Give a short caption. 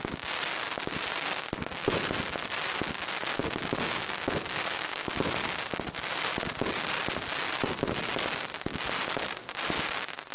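Fireworks going off.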